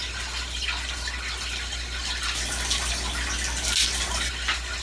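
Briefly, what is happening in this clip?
Aquarium filter trickling and dripping over a steady low hum.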